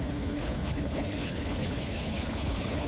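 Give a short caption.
Long freight train of autorack cars rolling steadily past, a loud continuous rumble and clatter of steel wheels on rail with a thin steady wheel squeal running through it.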